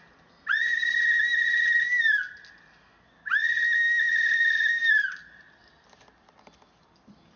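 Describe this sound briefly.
Hand-held whistles blown in a series of blasts.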